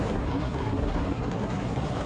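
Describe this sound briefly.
Turbine engine of an unlimited hydroplane running at racing speed, heard from onboard as a steady loud rush with a faint high whine wavering on top, mixed with wind on the microphone.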